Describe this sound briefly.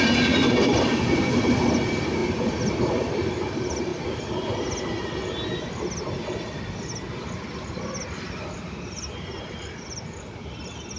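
Passenger train coaches rolling past on the rails.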